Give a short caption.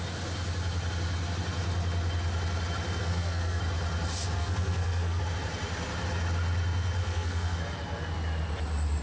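Diesel freight train running by.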